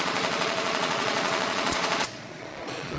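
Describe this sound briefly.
Topeagle TSH-2619 double-needle Goodyear welt inseam chain-stitch machine running at speed, a loud rapid clatter of its awl and needle stitching through a shoe.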